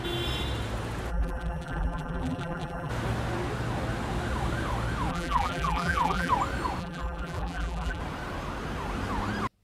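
A steady low rumble like road traffic, with a siren wailing in quick rising and falling sweeps, about three a second, from about halfway through.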